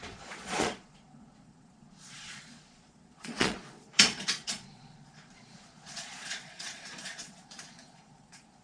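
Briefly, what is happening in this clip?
Irregular clicks, knocks and rustling of a bicycle wheel being handled and fitted into the frame.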